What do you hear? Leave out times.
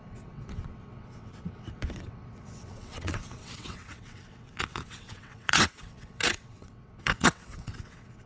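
Paper scratch-off lottery tickets being handled and pulled apart.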